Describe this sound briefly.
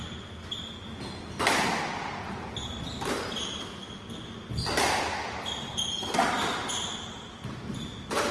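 A squash rally.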